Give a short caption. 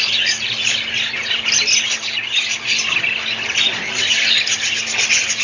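A colony of budgerigars chattering continuously, many birds at once: a dense, unbroken mix of warbling chirps and squawks.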